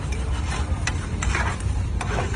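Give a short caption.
Steel plough bottoms of a multi-bottom gang plough scraping and crackling through stubble and soil, with irregular clicks over a steady low rumble.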